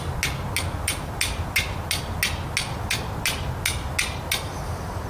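Steel fire striker struck against a piece of flint, a quick steady series of about fifteen sharp, bright clicks, roughly three a second, throwing sparks. The striking stops about four and a half seconds in.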